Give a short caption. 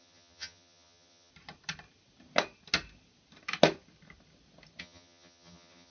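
Irregular sharp clicks and ticks from a Phillips screwdriver loosening the captive screws of a desktop PC's CPU heatsink, a few of them louder snaps.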